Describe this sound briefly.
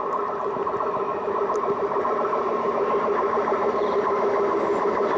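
A Meridian Stadler FLIRT electric multiple unit running past the platform.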